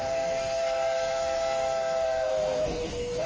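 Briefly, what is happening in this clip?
Steam locomotive's chime whistle sounding the grade-crossing signal: two long blasts, a short one and a final long one, each a chord of several notes, over the steady steam hiss and running noise of the moving train.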